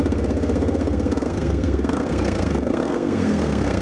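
Yamaha R15M's 155 cc single-cylinder engine idling through a full-system Akrapovic exhaust, with the muffler and its dB killer held onto the bend pipe by hand. The idle is steady and settled, which the owner calls calm ("shaant").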